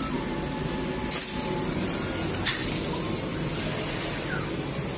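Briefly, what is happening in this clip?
An automated flatbread oven and dough-sheeting machine running: a steady mechanical hum and burner rush.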